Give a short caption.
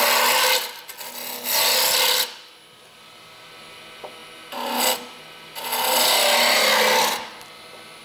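Gouge cutting a spinning wooden chair-leg spindle on a wood lathe.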